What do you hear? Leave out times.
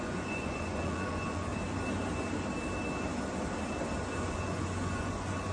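Steady machinery hum and rushing noise of a running electroplating line, with a low hum and a faint steady high whine over it.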